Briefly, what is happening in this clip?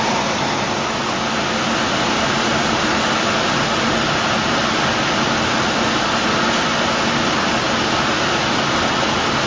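Steady airflow noise of a biological safety cabinet's blower fan.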